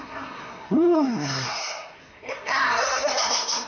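A baby squealing and laughing: a short rising-and-falling squeal about a second in, then a longer, louder laughing squeal from about two and a half seconds in.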